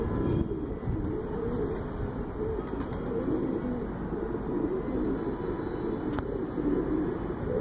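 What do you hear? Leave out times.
A flock of domestic pigeons cooing continuously, many low calls overlapping.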